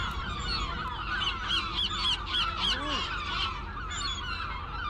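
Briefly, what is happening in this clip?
A ferry's engine drones steadily under a dense, continuous chorus of many short honking calls, like a flock of birds.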